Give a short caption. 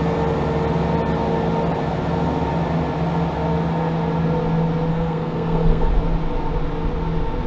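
CrossCountry Class 170 Turbostar diesel multiple units. First a unit's running noise fades away.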